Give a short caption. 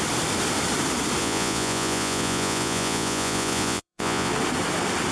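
Muddy floodwater of a swollen mountain river rushing over boulders and debris, a loud steady rush of water.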